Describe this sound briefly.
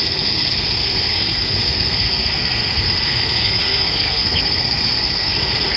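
Steady high-pitched insect chorus running without a break, with scattered short chirps above a low, even rumble.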